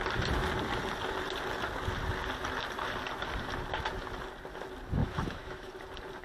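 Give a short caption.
Bicycle tyres rolling over a loose gravel dirt road: a steady crunching hiss with scattered clicks and rattles from the bike.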